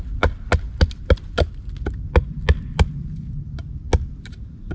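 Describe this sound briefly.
Hatchet chopping a wooden stake.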